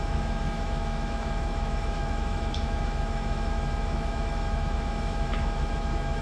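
Steady low hum and rumble of room noise with faint, constant high whining tones over it. Two faint ticks, about three seconds apart.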